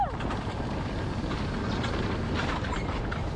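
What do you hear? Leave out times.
Wiegand alpine coaster sled running down its rail track, a steady rushing rumble with wind on the microphone.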